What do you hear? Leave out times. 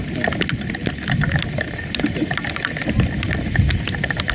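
Rain falling, with many sharp, irregular taps of raindrops striking close to the microphone.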